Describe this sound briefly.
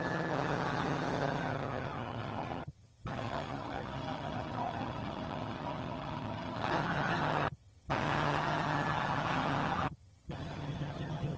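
Heavy diesel machinery running: a truck and a front-end loader working at a steady low hum, broken by several short silent gaps where the recording cuts. Voices may be mixed in.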